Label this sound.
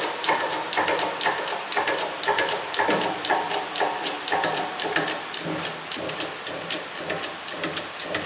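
hydraulic jack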